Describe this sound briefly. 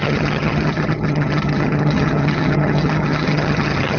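Steady rushing noise of a moving bicycle ride, with wind buffeting the action camera's microphone over road and traffic noise.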